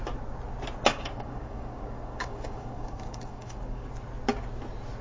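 Plastic bottles and caps being handled and set on a stainless steel tray: a handful of scattered light clicks and taps over a low steady hum.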